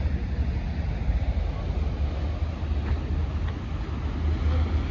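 Wind buffeting the phone's microphone: a steady, fluttering low rumble with a fainter hiss over it.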